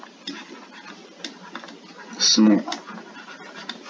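A stylus tapping and scratching faintly on a tablet screen while handwriting, in scattered small clicks. About two and a half seconds in, a brief vocal sound, a short voiced noise from the writer, is the loudest thing.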